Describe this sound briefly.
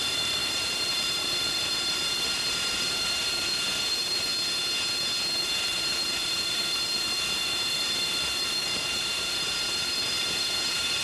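AV-8B Harrier's Pegasus turbofan running on deck: a loud, steady turbine whine with several high whistling tones over a rushing hiss.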